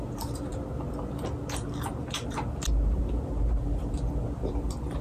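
A person biting and chewing a sotteok skewer of chewy rice cake and small sausages, with scattered soft mouth clicks. There is a dull low bump about two and a half seconds in.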